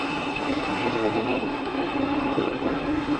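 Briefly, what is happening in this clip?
Steady hum and whine of a DB class 147 electric locomotive and its double-deck train standing at an underground platform, with several steady tones over a noisy rumble.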